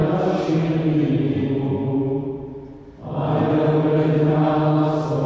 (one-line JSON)
{"title": "Maria Angelica church of Capuchine Monastery", "date": "2008-06-07 18:22:00", "description": "Mass at the Capuchine Monastery at Nový Svět, celebration of Saint Kyril and Methodeus, Czech Patrons.", "latitude": "50.09", "longitude": "14.39", "altitude": "266", "timezone": "Europe/Prague"}